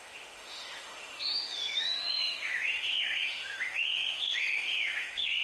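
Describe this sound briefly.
Birds chirping and calling over a faint outdoor background hiss.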